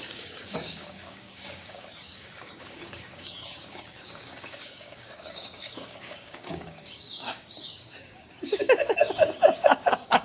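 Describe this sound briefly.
African grey parrot bathing in a sink: water splashing and trickling, with soft chirps.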